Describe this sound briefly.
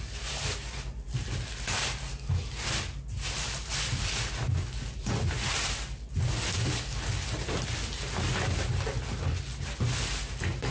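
Clear plastic wrapping rustling and crinkling as it is pulled off a hard-shell suitcase, with a handful of sharp knocks and bumps against the shell.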